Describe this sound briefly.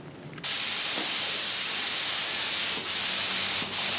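Gravity-feed HVLP spray gun spraying thinned paint.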